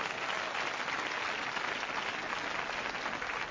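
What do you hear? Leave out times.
Crowd applauding.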